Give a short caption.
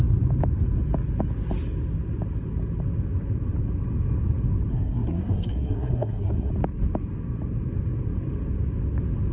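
Car driving on the road, heard from inside the cabin: a steady low rumble of tyres and engine, with a few faint light clicks scattered through it.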